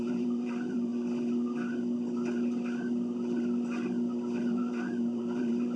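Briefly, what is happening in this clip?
A treadmill running under someone walking: a steady motor hum.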